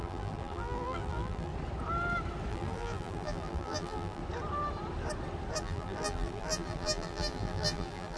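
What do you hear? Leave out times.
Geese honking repeatedly in short calls and quick runs, over the steady low rumble of a boat on the river.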